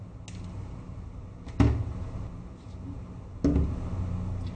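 Handling noise as a small power-supply circuit board is moved and set down on a bench work mat: a faint click, then two sharp knocks about two seconds apart, under a low steady hum.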